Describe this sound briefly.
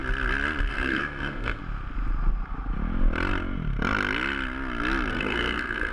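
Motocross dirt bike engine heard onboard, revving up and dropping back again and again as the rider accelerates and backs off, with wind rush and scattered knocks and clatter from the bike over rough ground.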